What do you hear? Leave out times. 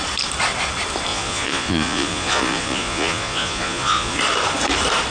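A person eating fried rice with chicken: chewing and biting, with scattered small clicks and knocks.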